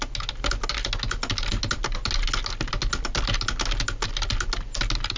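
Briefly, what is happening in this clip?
Fast, continuous typing on a computer keyboard, a dense run of key clicks at about 89 words per minute.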